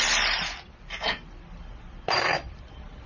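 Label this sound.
cordless ratchet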